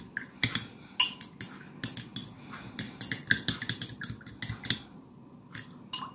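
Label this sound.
spoon in glass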